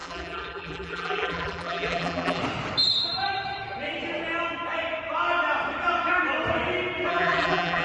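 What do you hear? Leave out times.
Many overlapping voices of players and spectators calling out in a large, echoing gym, with a basketball bouncing on the hardwood court.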